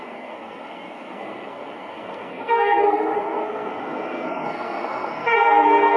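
WDG-4 diesel locomotive hauling an express train, approaching with a steady rumble, then sounding its multi-tone air horn: one blast about two and a half seconds in that fades, and a second blast starting near the end.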